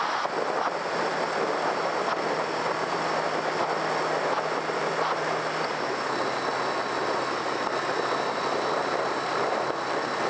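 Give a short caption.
1982 Yamaha XJ650's air-cooled inline-four engine running steadily at highway cruising speed, mixed with heavy wind and road rush.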